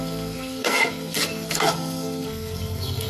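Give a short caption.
A spatula stirring and scraping a thick fried onion–tomato masala around a cooking pan, the paste sizzling in oil that has separated at its edges, the sign the masala is fully fried.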